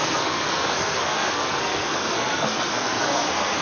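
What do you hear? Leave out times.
Steady rush of running water from a large saltwater reef aquarium's circulation.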